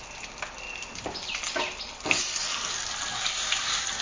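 Tempering sizzling in hot oil in a metal kadai: mustard seeds, curry leaves and spices with fresh turmeric, crackling with fine ticks. About two seconds in the sizzle jumps suddenly louder into a steady hiss as a ladle stirs the pan.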